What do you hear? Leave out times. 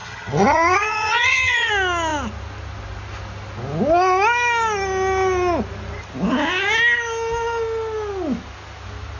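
A domestic cat meowing over and over.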